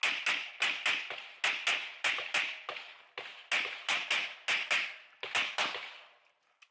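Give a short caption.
Rapid strings of pistol shots from a Sig Sauer P320 X-Five Legion in 9mm, each crack ringing briefly. They come in quick pairs and runs.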